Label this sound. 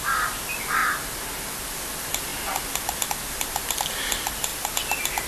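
mouse wheel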